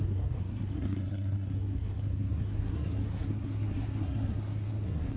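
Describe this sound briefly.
A road vehicle driving at steady speed: a constant low engine drone under tyre and wind noise on the microphone.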